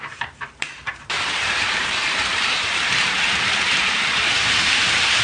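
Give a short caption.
HO scale model trains rolling along the track, a steady hiss-like rolling noise.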